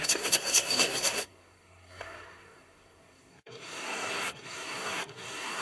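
Crunchy scraping and crackling as a blade pries caked mud off a hatchet, with clumps crumbling away. After a quieter moment, a bristle brush sweeps the loose mud crumbs across a hard surface in repeated strokes, a little more than one a second.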